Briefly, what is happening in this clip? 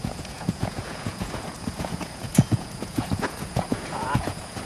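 Hoofbeats of a heavy, big-footed horse cantering on a sand arena: an uneven run of dull thuds, some louder than others.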